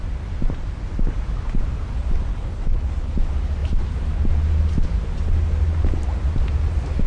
round walk in the city park near midnight with full moon rising, variety of fallen leaves, shout, fluid ambiance with rivulets due to intense rainy day - part 2